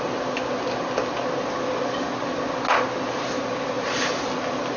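One sharp plastic click about three seconds in, with a smaller click near the end and fainter ticks early on, as the clips of a flexible 3D-printed plastic case snap over the edges of an HTC 8X phone.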